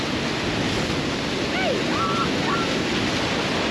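Steady rushing noise of Niagara's Horseshoe Falls heard up close, with wind buffeting the microphone. A few short voice cries rise over it about two seconds in.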